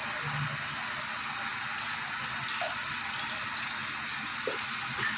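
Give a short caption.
Fish sauce poured from a bottle in a thin stream into a pot of chicken and broth, a steady trickle into liquid over an even hiss.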